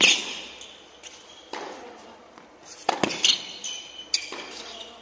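Tennis rally on an indoor hard court: racket strings hitting the ball about every one and a half seconds, the nearer player's strikes loudest (about a quarter second in and just past three seconds) and the far player's fainter, with short squeaks of shoes on the court between shots.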